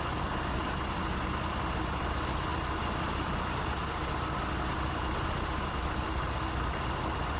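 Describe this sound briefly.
A KYMCO GP125 scooter's single-cylinder four-stroke engine idling steadily, already warmed up.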